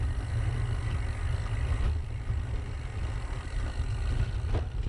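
Gravel bike rolling fast down a dirt single-track trail: a steady, heavy rumble of wind buffeting the camera's microphone over the tyres' rolling noise, with a couple of sharp knocks from the bike near the end.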